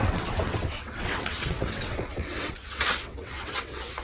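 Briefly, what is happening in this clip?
Cardboard box being opened and unpacked: scattered rustling, scraping and crinkling of cardboard, tape and wrapping paper as the contents are handled.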